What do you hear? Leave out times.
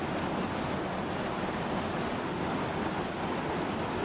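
Creek water rushing and splashing down small cascades between rocks, a loud, steady rush of water.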